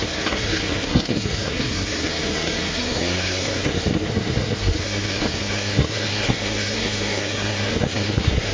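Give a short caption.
Frontera 4x4's engine running as it drives over rutted, muddy off-road track, its note rising and falling with the throttle, under a steady rushing noise of wind and tyres, with occasional knocks as it jolts over the ruts.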